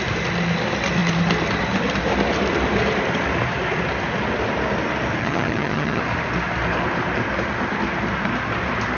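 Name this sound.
model train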